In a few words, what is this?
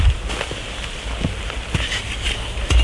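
campfire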